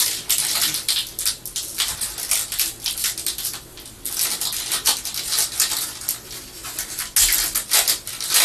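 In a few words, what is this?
card pack wrapper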